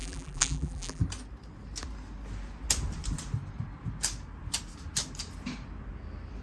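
A cat scrambling after a feather wand toy on a wooden floor: irregular sharp clicks of claws and the toy on the boards, with light thuds of paws.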